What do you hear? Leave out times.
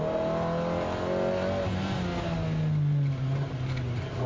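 MG F's mid-mounted 1.8-litre Rover K-series four-cylinder engine heard from inside the cabin, driven hard at rally pace. Its pitch climbs under acceleration and drops sharply several times at gear changes and braking.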